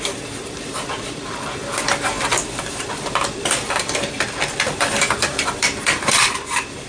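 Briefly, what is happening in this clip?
A hard drive in its plastic carrier being worked into the drive bay of a Dell desktop case: irregular clicks, taps and scrapes of plastic against sheet metal, with a few sharper clicks scattered through.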